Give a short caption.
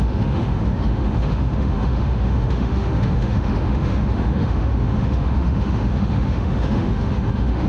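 Steady low rumble of a Hayabusa shinkansen running at speed on the Tohoku Shinkansen, heard inside the passenger cabin.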